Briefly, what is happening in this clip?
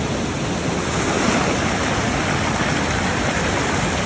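Waterfall and rocky rapids of a forest stream: white water rushing over rocks in a loud, steady, unbroken rush.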